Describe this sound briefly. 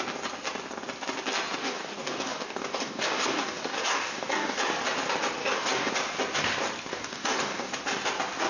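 A vigorous hydrogen-generating reaction of chemicals and water in a metal can, fizzing with dense crackling and popping that grows steadily louder as it boils up and foams over.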